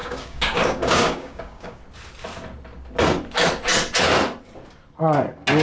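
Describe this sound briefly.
Short runs of a cordless impact driver and the knocks and clacks of a plastic-and-metal side-by-side door being fitted and handled.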